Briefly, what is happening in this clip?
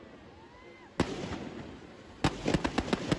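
Firecrackers packed inside a burning Ravan effigy going off.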